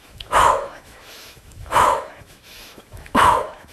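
A woman's short, breathy calls, three of them about 1.4 s apart, forced out with each kettlebell swing: the rep count spoken on a hard exhale.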